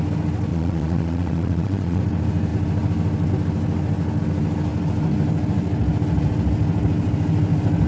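Mademsa Fuzzy Logic top-load washing machine on its spin cycle, the drum spinning at speed with a steady motor hum while it spins water out of the clothes.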